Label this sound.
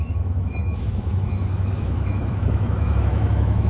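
diesel locomotive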